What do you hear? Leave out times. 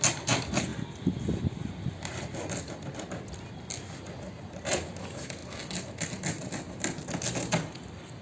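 Plastic packing strap on a cardboard carton being worked at and cut loose by hand.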